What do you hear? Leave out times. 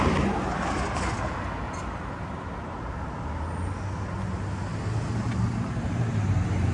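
City street traffic.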